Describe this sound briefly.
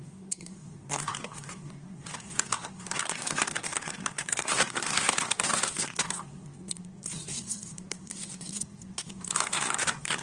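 Plastic packaging crinkling and rustling in irregular bursts as stationery is handled, over a steady low hum.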